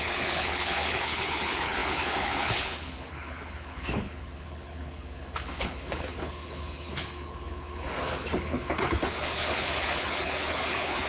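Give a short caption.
A plastics-processing machine running through a repeating cycle.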